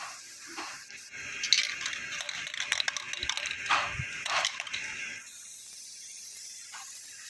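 Aerosol can of protective anti-corrosion coating spraying onto the copper header and return bends of a window AC cooling coil: a hiss that starts after about a second and a half, surges unevenly, and cuts off sharply after about four seconds.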